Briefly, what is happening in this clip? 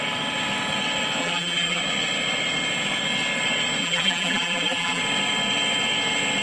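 Electric RC model Sea Fury's propeller running up.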